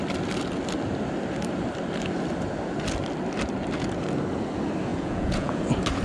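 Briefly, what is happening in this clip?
Plastic bag and a small plastic container being handled.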